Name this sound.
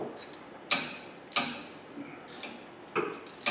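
ratchet wrench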